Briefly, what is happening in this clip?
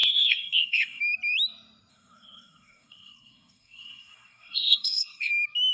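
Oriental magpie-robin singing.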